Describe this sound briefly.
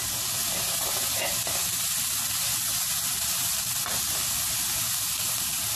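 Onion-tomato masala with freshly added ground spices sizzling in hot oil in a metal kadai, a steady frying hiss, as a slotted metal spoon stirs it, with a few light clicks of the spoon against the pan.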